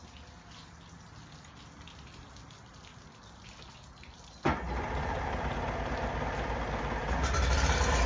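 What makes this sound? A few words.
outboard motor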